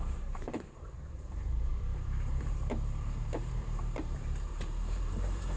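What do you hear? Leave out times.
Ford Bronco engine running at low revs in low-range crawl gear while descending a rocky trail, its pitch rising and falling a little. Scattered sharp clicks and knocks from rocks and gravel under the tyres.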